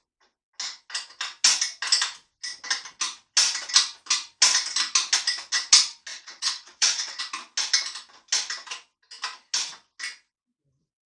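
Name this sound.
clicks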